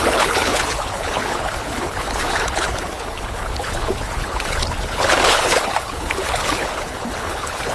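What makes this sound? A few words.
water splashing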